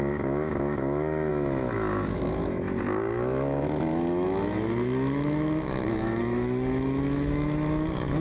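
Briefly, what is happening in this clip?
Tuned two-stroke Vespa engine (PX 150 bottom end with a Quattrini M1X 172 cc cylinder and 60 mm long-stroke crank, Falk Elron expansion pipe) pulling hard under way.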